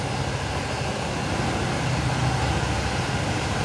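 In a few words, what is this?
machine hum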